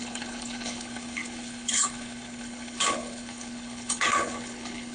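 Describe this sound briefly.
A Bisquick-battered banana chunk deep-frying in hot oil at about 375°F, with a steady sizzle. A metal slotted skimmer clinks sharply against the pot several times as the piece is turned and held.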